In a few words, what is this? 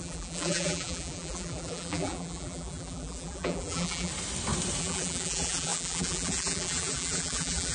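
sizzling meat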